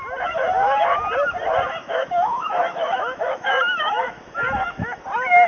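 A pack of hunting hounds baying together, many long, bending calls overlapping one another.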